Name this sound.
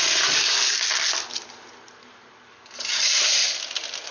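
lead shot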